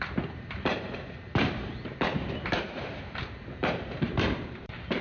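Fireworks going off in quick succession: about a dozen sharp bangs at irregular intervals, the loudest a little under two seconds in and again past the four-second mark, over a steady background of crackling and popping.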